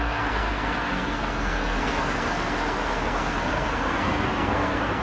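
Steady background hum of distant road traffic, even and unbroken, with a low rumble underneath.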